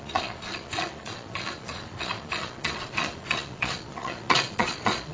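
A nut being spun by hand down a threaded bolt of a metal antenna pole clamp, making a regular clicking about four times a second that grows louder near the end.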